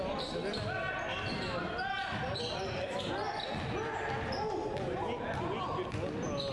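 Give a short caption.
Basketball dribbled on a hardwood gym floor, bouncing again and again, under the voices of players and spectators echoing in the gym.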